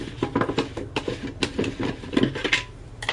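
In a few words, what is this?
sprayer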